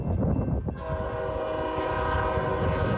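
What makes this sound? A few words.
train horn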